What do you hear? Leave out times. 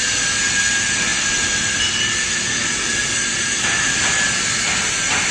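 Hydraulic power unit of a scrap metal baler running: a steady high pump whine over constant hiss.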